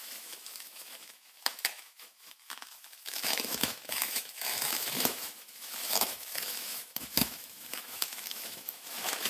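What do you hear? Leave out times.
Bubble wrap and plastic stretch wrap crinkling and tearing in irregular bursts as it is pulled off a wrapped bundle of books by hand.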